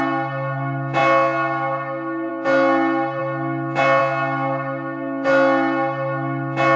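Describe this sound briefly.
The great 1502 Van Wou church bell, a 2145 kg bronze bell tuned to C-sharp and hung on a cranked yoke, swinging in full peal. Its clapper strikes in a steady even rhythm, and each stroke rings on into the next over a deep, sustained hum.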